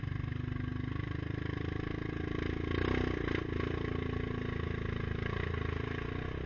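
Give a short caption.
ATV engines running, with the throttle worked as a quad churns through deep mud.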